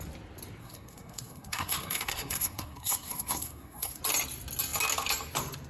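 A bunch of metal keys jingling and clinking. A quick, uneven run of metallic clinks starts about two seconds in, with several sharper knocks among them.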